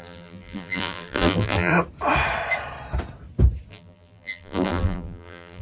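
A sharp knock about a second in, then a scraping rustle and a few duller thumps, from handling around the cracked, crumbling base of the chimney and flue pipe.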